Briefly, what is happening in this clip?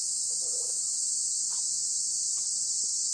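A steady, high-pitched chorus of insects droning without a break.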